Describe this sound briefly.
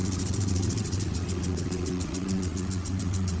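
A lawn mower engine running steadily, its hum swelling and fading as it moves about, with a sprinkler ticking rapidly and evenly over it.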